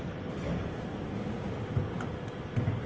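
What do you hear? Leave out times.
Automatic partition assembly machine running: a steady mechanical clatter as it feeds corrugated cardboard partition strips.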